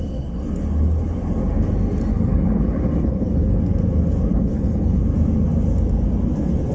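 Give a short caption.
Solaris Urbino 12 city bus heard from inside, its engine rumbling steadily at a standstill with a few clicks.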